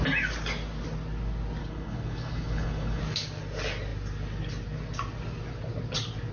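Two people biting and chewing slices of watermelon: scattered short mouth sounds of bites and chewing, over a steady low hum.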